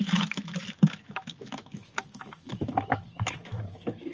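Water sloshing and live mullet flicking in a plastic bait bucket, with scattered clicks and knocks of handling. Near the end come lower knocks as the boat's livewell hatch is lifted.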